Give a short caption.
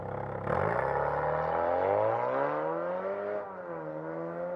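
Lexus IS 200t's 2.0-litre turbocharged four-cylinder idling steadily through an aftermarket downpipe and valved cat-back exhaust with the valves open in Sport mode.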